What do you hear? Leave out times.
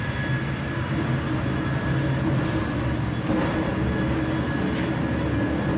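Heavy-duty tow truck's diesel engine running steadily.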